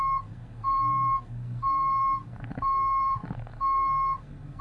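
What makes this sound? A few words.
backup alarm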